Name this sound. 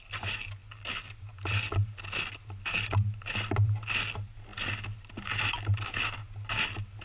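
footsteps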